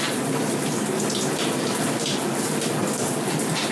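Water running and splashing in a shower stall onto wet hair, a steady hiss dotted with frequent small wet splatters.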